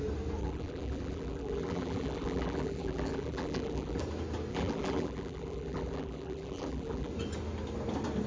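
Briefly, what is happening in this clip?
Caterpillar 320 hydraulic excavator's diesel engine running steadily with a constant hum, while the bucket scrapes and knocks against the soil as it trims a slope.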